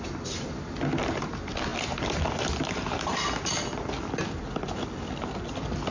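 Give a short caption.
Scattered clicks, taps and rustles of small objects handled on a table, such as tableware and packaging.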